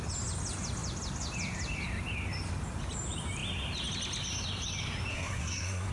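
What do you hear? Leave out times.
Several songbirds singing and calling outdoors over a steady low background rumble.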